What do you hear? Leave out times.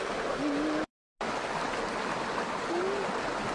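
Stream water rushing and splashing over rocks in a steady, even flow.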